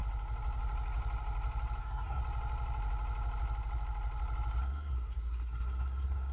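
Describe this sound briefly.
Kawasaki Ninja 650's parallel-twin engine running under way.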